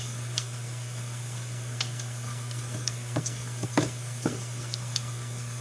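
Small scattered clicks and taps of a solar light's plastic parts and thin wires being handled and pushed into its housing, with a few sharper clicks near the middle, over a steady low hum.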